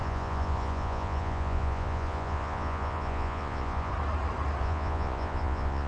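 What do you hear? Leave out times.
Steady hum of distant road traffic with a low rumble underneath.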